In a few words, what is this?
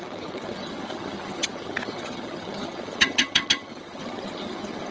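wooden spoon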